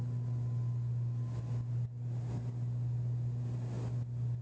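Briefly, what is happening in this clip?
Cessna 402's twin piston engines droning steadily, heard from inside the cockpit on final approach.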